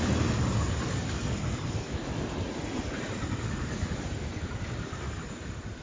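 A train rolling past: a steady rumble of wheels on rails that slowly fades, then breaks off abruptly at the end.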